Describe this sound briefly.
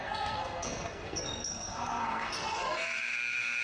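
Basketball game noise in a school gym: a ball dribbling, shoes on the court, and the voices of players, coaches and spectators.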